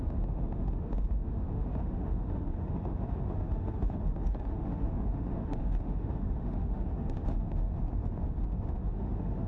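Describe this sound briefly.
Car cabin noise while driving: steady engine and tyre rumble from the road.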